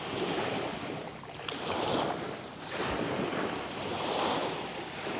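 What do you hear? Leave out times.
Small waves breaking and washing up a sandy shore.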